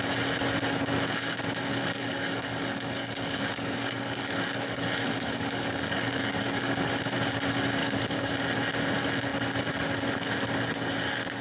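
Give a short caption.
Stick welding arc from a 7018 electrode at 110 amps running a stringer cover pass on steel pipe: a steady crackle and sizzle of fine pops, with a steady low hum underneath.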